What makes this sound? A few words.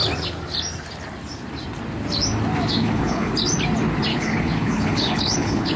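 bird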